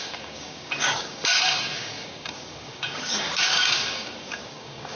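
Metal weight plates clanking in a gym: a few sharp metallic clangs, each ringing briefly, spaced a second or two apart.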